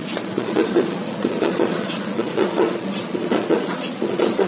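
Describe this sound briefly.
Marker pen writing letters on paper: faint, short scratching strokes of the felt tip, coming in quick, irregular succession.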